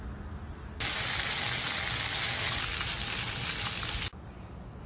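Fountain water splashing and rushing, a loud, even hiss that cuts in about a second in and cuts off abruptly just after four seconds, over a low outdoor rumble.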